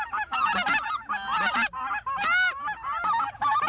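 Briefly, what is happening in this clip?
Many Canada goose calls at once.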